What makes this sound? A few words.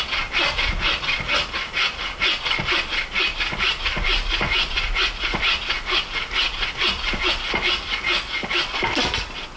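hand saw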